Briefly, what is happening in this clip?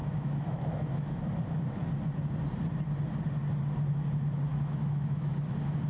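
Running noise of a Tohoku Shinkansen Hayabusa train heard inside the passenger cabin: a steady low hum with rushing noise over it, unbroken throughout.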